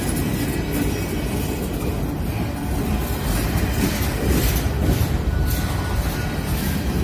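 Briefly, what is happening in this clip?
CN freight train of covered grain hopper cars rolling past: a steady low rumble of steel wheels on rail, with several clacks from the wheels over the rail joints.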